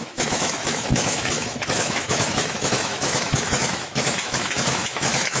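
Gunfire in combat footage: a dense, irregular string of shots and cracks, several a second.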